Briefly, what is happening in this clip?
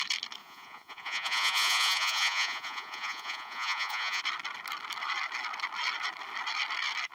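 Golf-cart taxi riding along.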